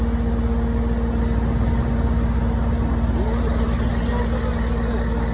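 Heavy diesel engine of a construction machine running steadily close by, a deep rumble with a steady hum on top. It cuts in abruptly right at the start.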